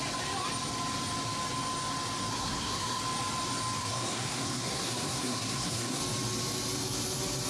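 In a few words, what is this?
helicopter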